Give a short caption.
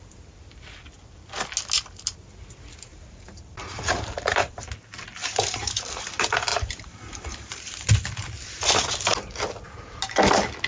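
Hard baked crust around a roast chicken being broken apart by hand in a metal pan: irregular crunching and crackling as chunks snap off and are pulled away, with a few sharp knocks.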